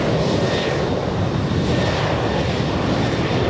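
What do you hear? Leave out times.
Boeing 737-800's CFM56 jet engines spooling up to takeoff thrust.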